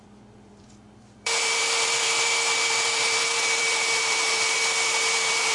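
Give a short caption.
A small benchtop belt sander runs steadily with a whine while a square wooden block is sanded on its belt.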